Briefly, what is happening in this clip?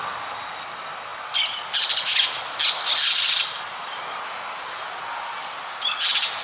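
Dusky-headed parakeets giving shrill, harsh calls in short bursts.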